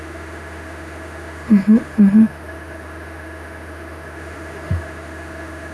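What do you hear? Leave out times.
Steady electrical mains hum on a computer microphone, several fixed tones held at one level.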